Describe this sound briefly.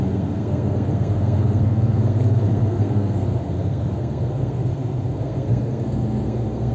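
Engine and tyre noise of a car on the move, heard from inside the cabin: a steady low rumble.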